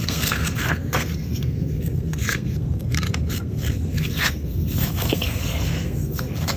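Paper planner pages being turned and smoothed down by hand: a faint, irregular string of quick paper rustles and crinkles.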